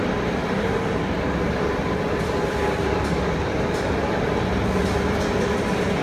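Chain-driven pallet changer of a GF-1530JH fiber laser cutting machine running: a steady mechanical rumble with a constant motor hum and a few light clicks.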